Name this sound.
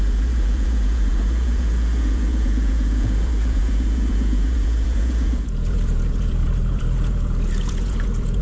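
water and wind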